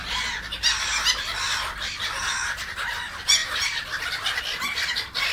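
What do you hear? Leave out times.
A flock of black-headed gulls calling, many short harsh calls overlapping continuously while they squabble over food.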